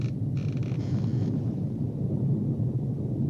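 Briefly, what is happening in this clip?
A low, steady rumbling drone.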